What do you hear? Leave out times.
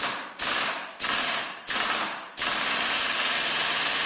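Pneumatic impact wrench hammering in the centre bolt of a flywheel puller to pull an engine's flywheel. It runs in five short bursts.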